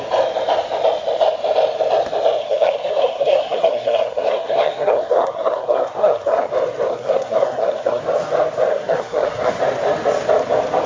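Model freight train rolling past on three-rail metal track: a steady hum of wheels and cars on the rails with a quick, even pulsing rhythm.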